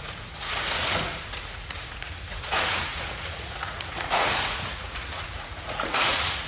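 Sheets of manuscript paper being torn by hand, four separate rips spaced a second or two apart, the last the loudest.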